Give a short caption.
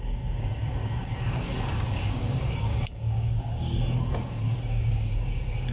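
Steady low mechanical hum with a faint high-pitched whine above it and a few light clicks.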